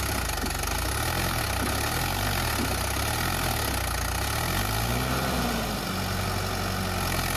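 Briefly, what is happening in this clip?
Swaraj 843 tractor's diesel engine running, growing gradually louder.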